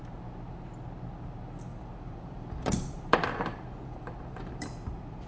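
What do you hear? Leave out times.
Carbon-fibre FPV quadcopter frame being handled on a workbench mat.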